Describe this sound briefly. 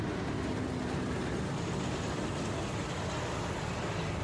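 A convoy of utility bucket trucks and pickup trucks driving slowly past: a steady rumble of truck engines and tyres on pavement.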